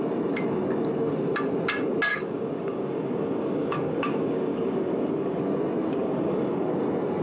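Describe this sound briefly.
A gas forge's burner running with a steady, loud rushing sound.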